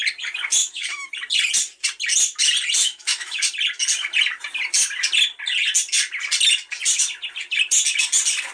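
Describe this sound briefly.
Budgerigars chattering and warbling without pause, with squawks and sharp clicks mixed in: budgie chatter of the kind played to stimulate pairs to breed.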